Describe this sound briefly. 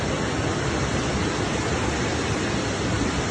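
Fast-flowing floodwater rushing past in a loud, steady noise.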